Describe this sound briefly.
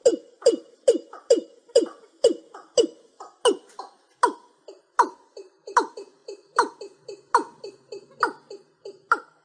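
Watercock calling.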